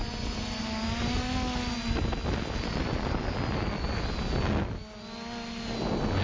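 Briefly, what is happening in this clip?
3D Robotics Iris+ quadcopter's brushless motors and propellers whining in flight, heard from the onboard camera with heavy wind noise on the microphone.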